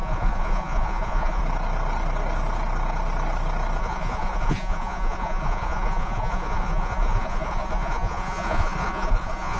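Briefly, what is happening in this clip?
Heavy truck engine running steadily.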